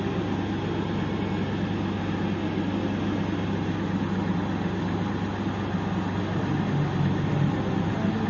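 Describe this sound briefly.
Farm tractor's diesel engine running steadily, driving the hydraulic tipper that slowly raises a trolley heaped with soil.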